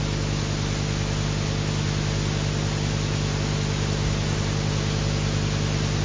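Steady hiss with a low, even mains-type hum from an old analogue video tape's soundtrack. Nothing else stands out.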